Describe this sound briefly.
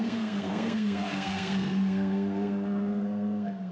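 Hatchback slalom race car's engine revving hard and dropping again and again as it accelerates and brakes through cone chicanes.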